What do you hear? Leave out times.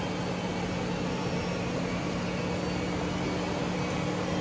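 Steady whir of fans and motors with a constant low hum, typical of a room of 3D printers running.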